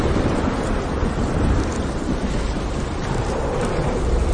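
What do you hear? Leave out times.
Thunderstorm: thunder rumbling continuously over the hiss of steady rain.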